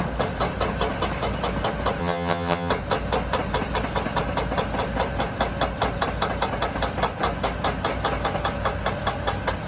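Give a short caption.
Heavy diesel construction machinery running at a rock dig site, with a fast, steady knocking and a hiss throughout.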